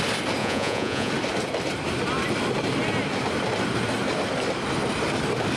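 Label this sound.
passenger train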